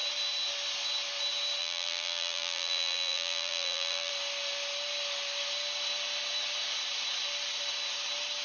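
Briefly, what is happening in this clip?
A high-speed electric motor running steadily, with a strong rushing-air hiss and a slightly wavering whine.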